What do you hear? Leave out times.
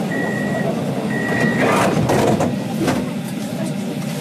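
Tram door-closing warning.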